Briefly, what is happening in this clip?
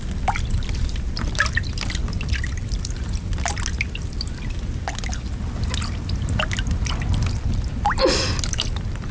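Water dripping and trickling in a bathtub, with small splashes as water is scooped and poured over a bather, over a low steady rumble.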